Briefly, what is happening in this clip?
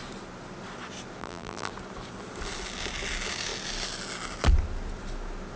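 Cardboard Apple Watch packaging being handled and slid apart: paper rubbing and scraping, with two longer sliding swishes that each end in a sharp knock, and scattered small taps.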